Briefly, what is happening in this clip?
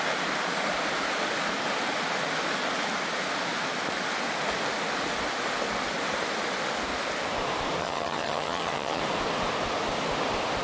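Steady rush of a shallow, rocky mountain creek running over stones.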